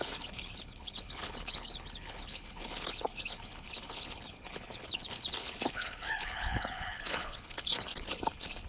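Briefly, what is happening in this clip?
Domestic chicks peeping continually in short high chirps while a mother hen and the chicks peck at food and rustle in dry leaves, giving frequent sharp taps.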